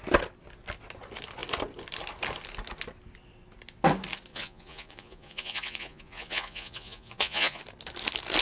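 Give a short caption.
Hands opening a Panini Limited basketball card box: cardboard rustling and scraping with a few sharp knocks.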